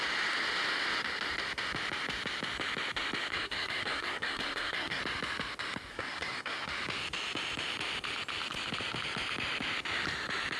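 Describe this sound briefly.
SP7 spirit box sweeping the radio band.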